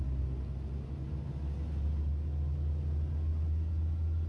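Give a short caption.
Interior sound of a Scania N230UD double-decker bus on the move: its diesel engine runs under load over a steady heavy low rumble of road and tyre noise. The engine note rises and falls a few times as the bus speeds up and eases off.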